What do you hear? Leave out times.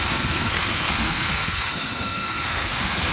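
Steady rushing of wind over the microphone on a high-speed zip line ride at around 60 mph, with the faint steady whine of the trolley running along the steel cable.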